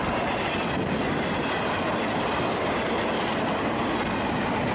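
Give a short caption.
Container freight train rolling past close by: steady wheel-on-rail roar with clickety-clack as the cars cross the rail joints.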